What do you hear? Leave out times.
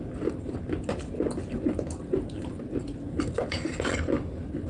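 A spoon scraping, stirring and clicking against the sides of a clear container of thick wet clay paste.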